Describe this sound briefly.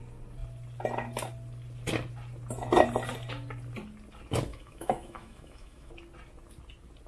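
Kitchen clatter of cookware and utensils.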